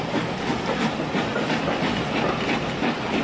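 Wheels of green Southern Railway passenger coaches clacking over the rail joints as the train rolls slowly out of the station, a steady run of sharp clicks several times a second.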